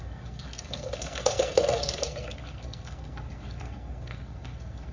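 Evaporated milk pouring from a can into a mixing bowl of batter: liquid splashing into the bowl, loudest from about one to two and a half seconds in, then settling to a softer trickle of a thin stream.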